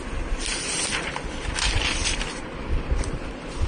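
Scattered soft rustles and taps of paper as a hand moves over the pages of a printed book, over a low steady background rumble.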